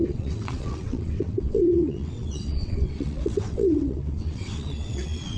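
Feral pigeon cooing: three low coos about two seconds apart, with faint chirping of small birds between them.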